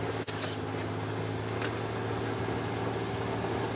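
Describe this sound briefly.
Kawasaki Mule Pro-FXT side-by-side's three-cylinder engine running steadily at low trail speed, with tyres rolling over gravel, heard from inside the cab.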